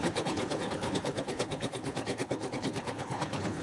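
Milling machine plunge-cutting into a metal block with a freshly sharpened end mill: a fast, even rattle of cutting ticks, about ten a second, over the steady running of the machine, dying away just before the end. The clean, regular cut is the test of the newly ground end cutting edges.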